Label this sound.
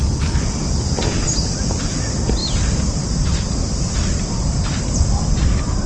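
footsteps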